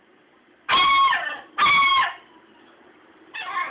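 A dog giving three short, high-pitched cries: two loud ones about a second apart, then a fainter one near the end.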